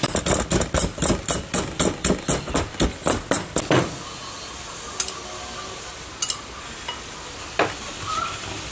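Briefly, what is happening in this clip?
Scattered clinks and taps of a spoon and bowl.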